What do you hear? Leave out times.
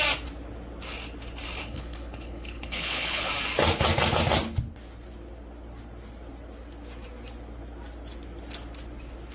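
Cordless drill run in short bursts.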